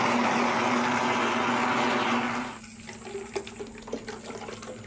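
Electric blender motor running loud and steady, whirling a drink in its jar, then cutting off after almost three seconds. A thick drink is then poured from the jar into a plastic jug, with light splashing.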